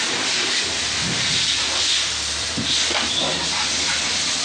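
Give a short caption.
A high-pressure washer jet spraying water onto and into a motorcycle fuel tank: a loud, steady hiss of spray with a low hum underneath. Its tone shifts a few times as the jet moves over the tank.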